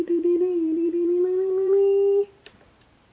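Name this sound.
humming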